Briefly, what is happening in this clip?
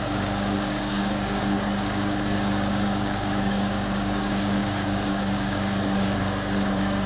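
Snapper walk-behind mower's Briggs & Stratton overhead-valve engine running steadily under load while cutting grass.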